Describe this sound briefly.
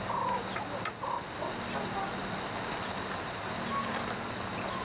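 Quails in a shavings-and-newspaper box.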